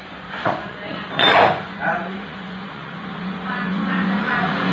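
Metal parts of a fish-feed pellet machine, pillow-block bearings and a steel shaft, clinking and knocking together as they are handled, with a few sharp knocks in the first two seconds. A steady low hum then builds and grows louder through the second half.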